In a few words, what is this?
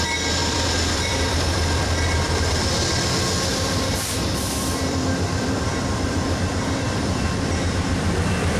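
passenger train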